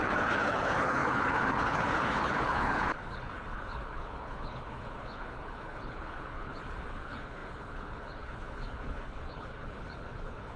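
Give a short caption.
Road traffic.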